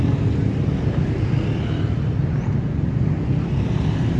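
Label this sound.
vehicle engine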